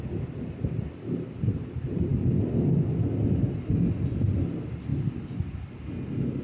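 Rolling thunder rumbling over steady rain, swelling to its loudest in the middle and dying away near the end.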